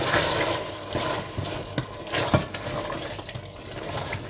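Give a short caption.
Mutton chops, keema, yogurt and green chillies being stir-fried in a pan: sizzling, with a spoon scraping and knocking against the pan every so often.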